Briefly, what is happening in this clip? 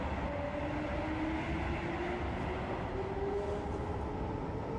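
Interior of a Hamburg S-Bahn class 472 electric train pulling away from a station. The traction motor whine rises slowly in pitch as the train gathers speed, over a steady rolling rumble.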